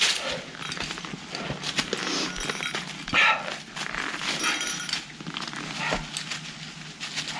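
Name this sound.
leaves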